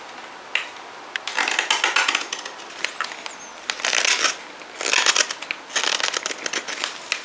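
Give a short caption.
Carving knife slicing shavings from an ash spoon blank.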